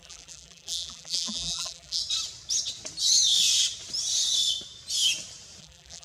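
A run of high-pitched squealing animal calls: several short ones from about a second in, the loudest and longest about three seconds in, fading out by about five and a half seconds.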